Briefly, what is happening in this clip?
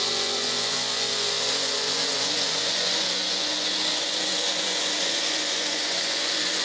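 Supercharged engine of a four-wheel-drive pulling truck, brought up to high revs and held there under load.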